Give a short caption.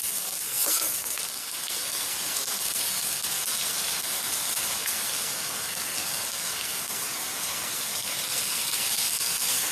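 Chopped small onions and green chillies sizzling in oil in a black iron kadai over a wood fire.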